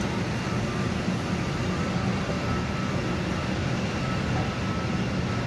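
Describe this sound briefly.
Steady hum and hiss of a large factory hall's background equipment and ventilation, with two faint steady high-pitched whines running through it.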